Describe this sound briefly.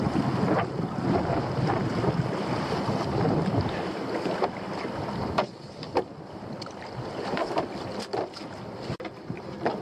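Sea slapping and splashing against the side of a small open fishing boat, with wind on the microphone and scattered knocks and clatter as crab and lobster pots are handled on deck.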